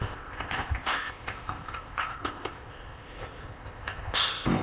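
Metal swivel clips of a carry strap clicking and rattling as they are hooked onto the lugs of a hard plastic instrument case, with scattered small knocks of handling. A louder scrape or rustle comes about four and a half seconds in.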